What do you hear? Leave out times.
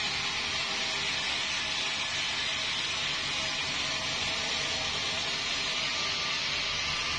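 Band sawmill running and cutting lengths of wadang timber into long strips: a steady, unbroken saw noise over a low machine hum.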